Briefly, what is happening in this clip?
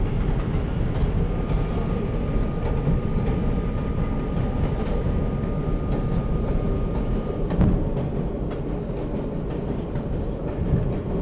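R42 subway train running.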